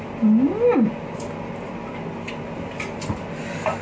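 A woman's appreciative 'mmm' as she tastes spicy food, one short hum sliding up and then back down in pitch, followed by a few faint light clicks.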